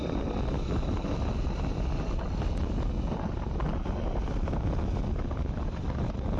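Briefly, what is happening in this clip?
Heavy wind buffeting the microphone on a Honda SP 125 motorcycle accelerating hard at highway speed toward its top speed, with the 124 cc single-cylinder engine and tyre noise underneath. The noise is loud and steady throughout.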